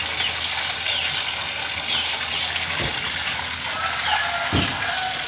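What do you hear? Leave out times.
Outdoor garden ambience: small birds chirping in quick, short falling notes through most of it, over a steady high-pitched hiss, with a few fainter lower calls.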